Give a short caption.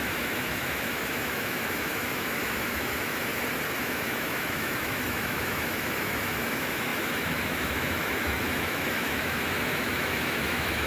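Heavy tropical downpour: a steady, dense hiss of rain pouring onto trees, leaves and sodden ground.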